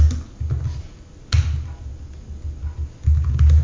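Typing on a computer keyboard: irregular keystrokes, each a sharp click with a dull thud beneath it, coming in short runs with brief gaps.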